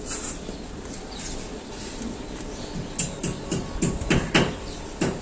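Budgerigars calling faintly, with an irregular run of short chirps and clicks, several a second, starting about halfway through.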